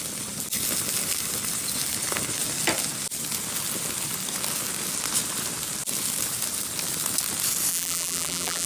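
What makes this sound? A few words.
grilling meat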